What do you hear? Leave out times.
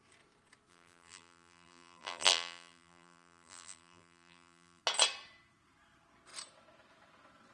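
Metal engine parts clinking against a cast-iron engine block as they are handled.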